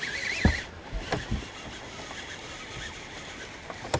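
A hooked bass splashing and thrashing at the surface beside a fishing boat while it is played on the rod, with a few sharp knocks. A short warbling whistle sounds near the start.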